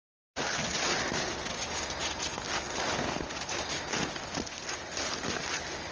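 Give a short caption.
Footsteps crunching in snow, irregular crackly steps over a noisy outdoor background.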